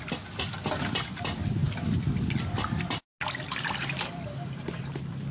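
Water splashing, sloshing and dripping in a metal basin as live sea snails are scrubbed and rinsed by hand. The sound cuts out for a moment just past halfway.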